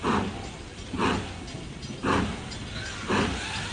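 Steam locomotive working slowly: four evenly spaced exhaust chuffs about a second apart over a steady hiss of steam.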